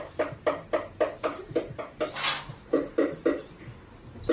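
Squeezable plastic bottles of white school glue being squeezed over and over, each squeeze sputtering air and glue out of the nozzle in a short wet squelch, about four a second, with one longer hiss midway and a brief pause near the end.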